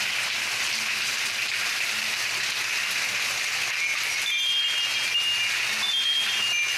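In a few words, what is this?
rain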